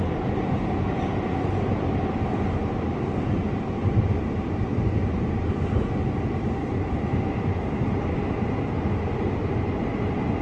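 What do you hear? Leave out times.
Inside an R179 subway car running at speed through a tunnel.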